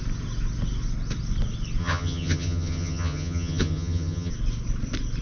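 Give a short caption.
Outdoor field ambience: a low steady rumble with scattered sharp clicks and crackles.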